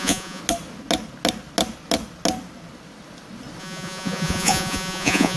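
A hammer striking the end of a metal pipe held against a tree trunk: seven sharp blows at about three a second, then one more a couple of seconds later followed by a few light clicks. The pipe is being driven through the bark to punch out a round patch for grafting.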